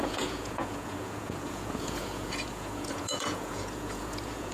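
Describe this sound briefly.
Close-miked mukbang eating sounds: scattered short clicks and smacks of chewing and swallowing bakso meatballs and rice, with a few clinks of fork and spoon against the soup bowl.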